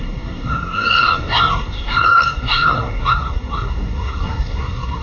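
A goldendoodle puppy whimpering: a run of about ten short whines, each falling in pitch. The loudest comes about two and a half seconds in, and they fade toward the end.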